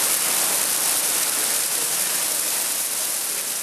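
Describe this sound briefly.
Christmas tree burning as it goes up in flames.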